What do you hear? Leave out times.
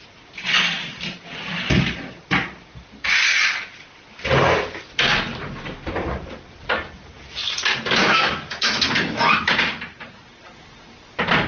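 Irregular knocks, clatters and rustling as toys and small objects are handled and set down on a wooden chest of drawers, with the window and its curtain being worked.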